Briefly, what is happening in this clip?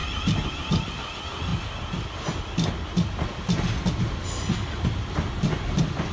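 South Western Railway electric multiple unit moving along the platform: its wheels clack continuously over rail joints, with a few brief high wheel squeals.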